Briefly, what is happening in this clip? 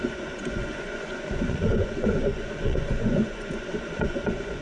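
Mountain stream water flowing over rocks, heard from under the surface: a muffled low rumble with scattered knocks and clicks.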